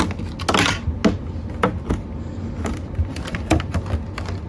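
Clear plastic clamshell packaging being handled while cards are pulled out of it: irregular light plastic clicks and taps, about a dozen of them, the loudest cluster about a second in.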